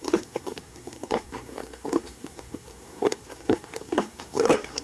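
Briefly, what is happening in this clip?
Close-miked crunching and chewing of a crisp fried chicken drumstick.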